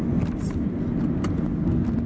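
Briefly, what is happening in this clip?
Car interior driving noise: a steady low engine hum and tyre and road rumble as the car moves slowly through town, with a few faint clicks.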